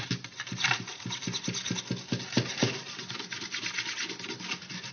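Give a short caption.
Old toothbrush scrubbing the soldered side of a printed circuit board to clean off flux residue, in quick back-and-forth strokes.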